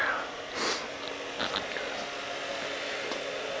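A person sniffing once, about a second in, over a faint steady hum, with a few light clicks of handling.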